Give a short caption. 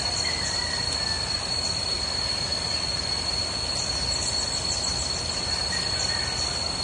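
Insects trilling steadily in one continuous high-pitched tone over a low background rumble, with a few faint short chirps.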